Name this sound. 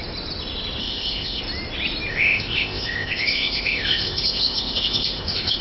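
bird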